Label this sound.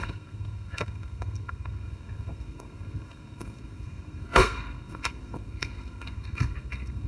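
firewood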